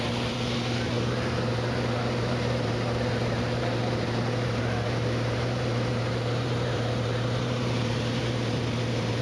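Cessna 185 Skywagon floatplane's piston engine and propeller droning steadily in flight, heard inside the cabin: one low, even hum with higher overtones over a constant rush of wind and engine noise.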